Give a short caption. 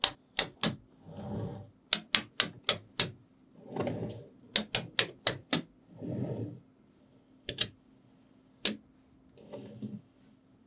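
Magnetic balls clicking sharply as they snap together, in single clicks and quick runs, with softer rolling and scraping sounds between them.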